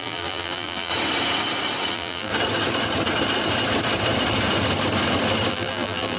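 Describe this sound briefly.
Metal lathe running with a boring tool cutting the inside of a spinning metal ring.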